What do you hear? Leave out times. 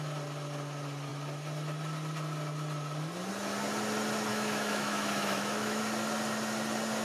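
Vevor Professional blender's motor running its grind preset on a thick chili paste, inside its sound-dampening enclosure.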